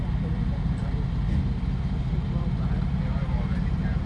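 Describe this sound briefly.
Heavy-haulage lorry's diesel engine idling steadily close by, a constant low rumble.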